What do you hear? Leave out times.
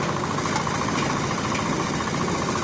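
Small single-cylinder diesel engine running steadily with an even knocking beat, driving a drum grass chopper whose blades are shredding grass as it is fed through.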